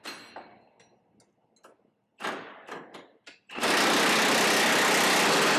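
Half-inch impact wrench with a 1 1/8-inch socket hammering for about two seconds, tightening a mounting bolt, starting about three and a half seconds in. Before it come a few light clicks and knocks of tool and metal.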